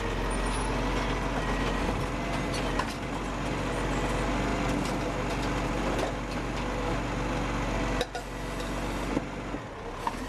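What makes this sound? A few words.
garbage truck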